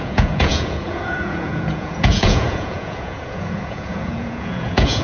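Gloved punches landing on a hanging heavy bag: three hits in the first second, two more about two seconds in, and a single hit near the end.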